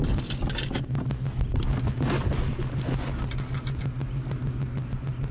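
Scattered knocks and bumps of a person climbing out of a kayak onto a wooden dock, over a steady low hum.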